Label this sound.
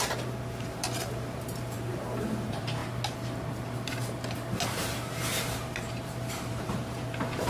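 serving tongs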